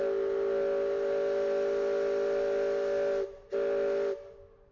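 The Mark Twain Riverboat's steam whistle blowing, a chord of several steady tones: one long blast of about three and a half seconds, a brief gap, then a short blast of about half a second.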